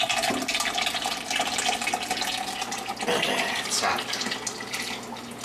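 Hot gravy and pan drippings pouring from a metal roasting pan through a mesh strainer into a saucepan, splashing and trickling steadily. There are a couple of louder knocks about three and a half seconds in.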